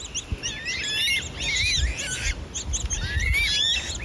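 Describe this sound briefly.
Mute swan cygnets peeping: many short, high chirps overlapping without a break. Intermittent low rumbles run underneath.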